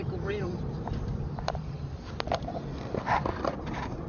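Steady low rumble of a moving car heard from inside the cabin, with soft laughter and voices and a few light clicks.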